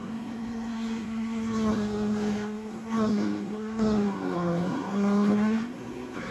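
Small electric wood chipper-shredder running loaded. Its motor hum sags in pitch each time branches are pushed in and then climbs back, several times, with a few sharp knocks near the end. The machine is struggling to chew the material, which the owner suspects is down to worn blades.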